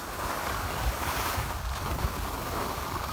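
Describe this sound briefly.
Skis hissing and scraping over groomed snow.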